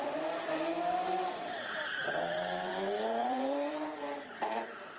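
BMW Z3 drifting: its engine revs in two long rising sweeps with a brief drop between them, while the spinning rear tyres squeal. A short sharp crack comes near the end as the revs fall away.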